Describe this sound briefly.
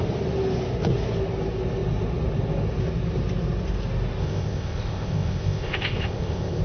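A car driving on a wet road, heard from inside the cabin: a steady low rumble of engine and tyre noise with a faint wavering hum.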